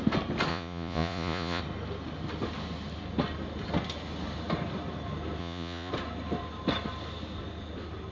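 Heritage railway carriages rolling slowly past and away, their wheels clicking and clanking irregularly over the rail joints over a low rumble. The clicks thin out near the end as the last coach draws away.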